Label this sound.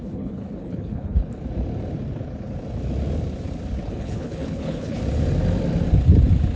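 pickup truck engine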